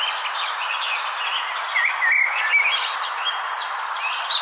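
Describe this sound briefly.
Nature ambience: a steady insect trill with scattered short bird chirps coming in small clusters over a soft background hiss.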